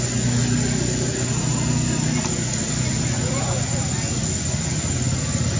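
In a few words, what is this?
vehicle engine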